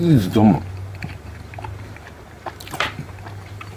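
A man eating: two short falling vocal hums near the start, then chewing with a few sharp wet mouth clicks, the loudest about three seconds in.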